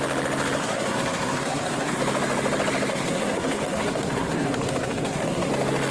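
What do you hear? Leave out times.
Small helicopter running on the ground with its rotor turning: a steady engine and blade drone with several held low tones.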